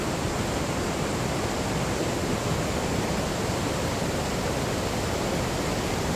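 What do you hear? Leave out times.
Shallow rocky forest stream rushing over boulders and small cascades: a steady, even rush of running water.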